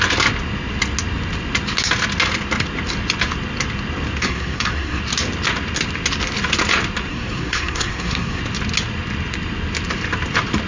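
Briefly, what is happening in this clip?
A snap-off utility-knife blade cutting into a bar of soap, scoring it into small cubes: irregular bursts of crisp crackling clicks as the blade presses through and cubes break away.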